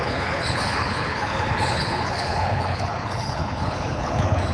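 Sounds of a basketball game in a gym: a ball bouncing on the court amid steady background chatter, echoing in the large hall.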